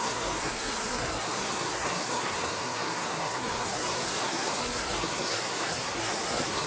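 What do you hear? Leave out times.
A fast-flowing mountain stream rushing steadily, a constant even wash of water close by.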